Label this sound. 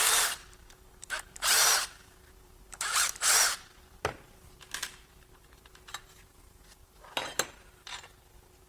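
power drill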